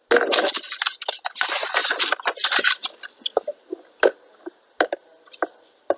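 Handling noise close to the microphone: a dense rustling crackle lasting about three seconds, then a scattered run of sharp clicks.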